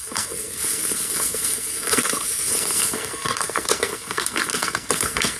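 Bag of muffin mix crinkling and rustling as the powder is shaken out of it into a stainless steel mixing bowl, with many sharp crackles throughout.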